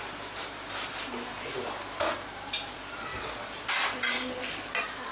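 Metal fork clinking and scraping on a ceramic plate while eating: a few sharp clicks, the loudest about two seconds in and another cluster about four seconds in.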